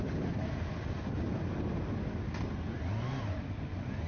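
Motorcycle engines pulling away from a toll barrier with throttle blips, over other engines idling in the queue. One engine revs up about three seconds in, and there is a sharp click just before it.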